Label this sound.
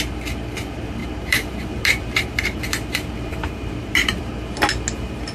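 milling machine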